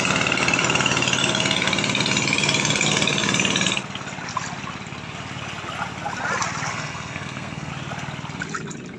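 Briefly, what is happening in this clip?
A motor running steadily.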